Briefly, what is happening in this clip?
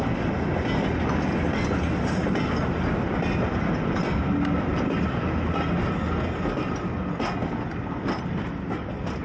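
A train of goods wagons rolling past on the track, their wheels clicking over the rail joints in a steady run of sharp clicks.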